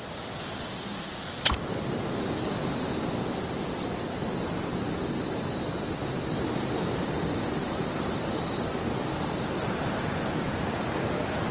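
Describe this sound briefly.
Steady wind noise that grows slightly stronger.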